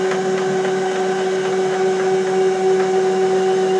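Stepper motors of a home-built CNC router whining steadily as the gantry traverses at constant speed, carrying out a custom M-code offset move from the spindle position to the laser position.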